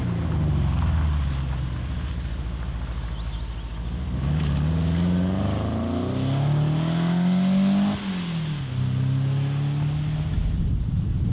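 Saab 96 engine revving hard as the car pulls away, its pitch rising in long sweeps with a sharp drop at a gear change about eight seconds in, then running more steadily near the end.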